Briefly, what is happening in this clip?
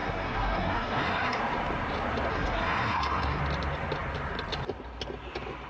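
Road traffic going by.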